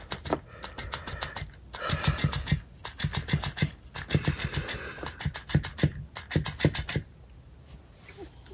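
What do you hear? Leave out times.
Cat wrestling with a plush fish toy.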